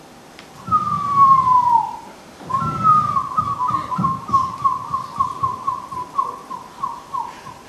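A man imitating a seagull's call with his voice into a microphone: one long falling cry, then a quick series of short falling notes, about three a second.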